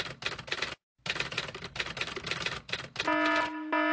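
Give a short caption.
Rapid typewriter keystroke clicks in runs with short breaks.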